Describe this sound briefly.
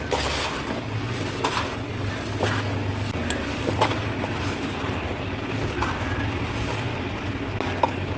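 Hands crumbling and sifting dry, dusty cement chunks: a steady gritty rustle dotted with small crunches.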